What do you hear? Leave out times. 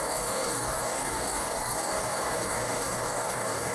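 Roll-In HW1212 12-inch horizontal wet band saw cutting through a solid round steel bar under coolant: a steady rasping hiss over a steady whine from the running machine.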